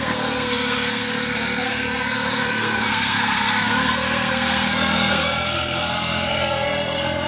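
Riding rice transplanter's small engine running hard as the four-wheel machine tries to drive itself out of deep paddy mud where it was stuck; its pitch rises slightly about halfway through.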